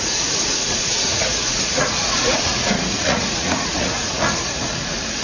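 LNER K4 steam locomotive 61994 The Great Marquess moving slowly with steam hissing from it: a steady hiss, with several short, louder sounds in the middle.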